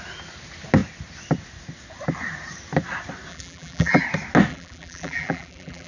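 Wooden rolling pin knocking and clacking against a round wooden rolling board as dough is rolled out into flat discs: irregular sharp knocks, loudest about half a second in and again about four seconds in.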